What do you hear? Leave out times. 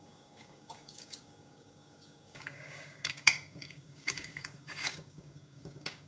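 Scattered clicks and knocks of glass jars and metal twist-off lids being handled and screwed shut.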